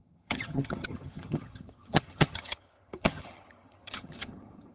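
A rapid volley of shotgun blasts from several hunters firing at incoming ducks. It starts about half a second in, with a dozen or so shots in quick succession over about four seconds, the loudest in the middle.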